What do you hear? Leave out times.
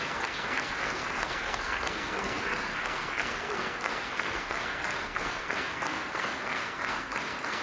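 Audience applauding steadily, many hands clapping at once, with a regular clapping rhythm showing through.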